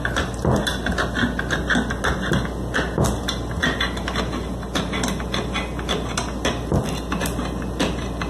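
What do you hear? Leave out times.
P51 military can opener cutting around the rim of a steel food can, a run of irregular sharp clicks and crunches as the blade is rocked forward and bites into the lid.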